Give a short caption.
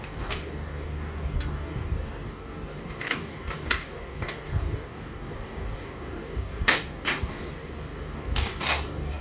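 Metal roller chain being handled and fed around a dirt bike's front sprocket.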